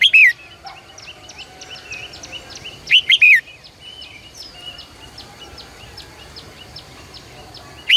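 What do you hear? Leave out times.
Caged red-whiskered bulbul calling.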